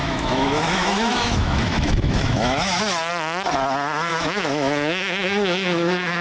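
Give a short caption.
125 cc two-stroke motocross bike's engine revving hard, its pitch swinging up and down quickly as the throttle is worked through the turns.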